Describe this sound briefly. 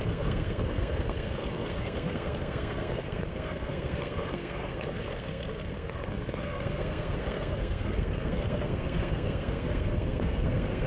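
1982 Tomos A3MS moped's single-cylinder two-stroke engine running under way, heard as a steady low rumble mixed with road and wind noise.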